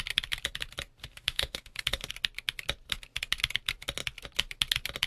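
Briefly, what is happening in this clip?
Fast, continuous typing on a Monsgeek M1 mechanical keyboard with Gazzew U4T tactile switches in an FR4 plate and Akko ASA-profile keycaps. The case has had a force break mod, with the tape removed and the foam left in. The keystrokes run densely, with a couple of brief pauses.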